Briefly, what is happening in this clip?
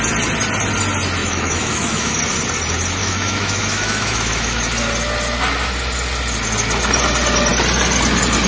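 Diesel engine of a Komatsu D20P crawler bulldozer running steadily at work, with a continuous low hum that swells slightly a couple of times.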